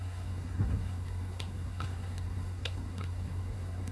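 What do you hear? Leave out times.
Computer mouse clicks and keyboard key presses, one at a time at irregular intervals, over a steady low hum.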